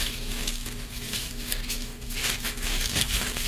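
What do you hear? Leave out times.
Blue disposable exam gloves crinkling as gloved hands rub and handle them close to the microphone.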